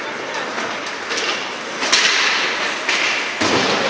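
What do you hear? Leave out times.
Ice hockey play in an indoor rink.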